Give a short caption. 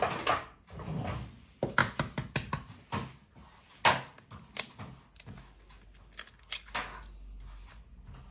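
Eggs being cracked against a mixing bowl and the shells pulled apart: a scattered series of sharp taps and crunches.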